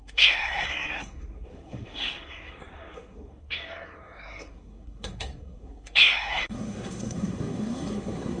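Domestic cat meowing four times, several of the calls falling in pitch. Then, about two-thirds of the way in, a steady close-up purr begins abruptly.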